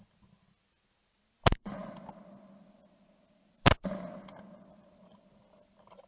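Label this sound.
shotgun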